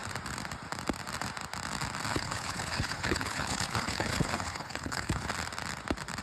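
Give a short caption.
A vedikkettu fireworks display: a continuous barrage of shells launching and bursting, with many sharp bangs over dense crackling.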